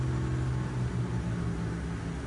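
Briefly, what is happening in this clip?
Twin Volvo Penta KAD300 straight-six diesel sterndrive engines running together at full throttle, heard from the helm, a steady drone with only slight shifts in pitch. They are near their top speed, just over 4,000 RPM.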